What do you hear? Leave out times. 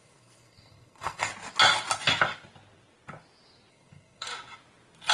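Kitchen knife cutting tomato and onion on a plate: scattered short cuts and scrapes with gaps between them.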